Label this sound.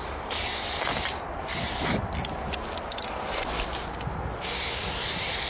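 spray can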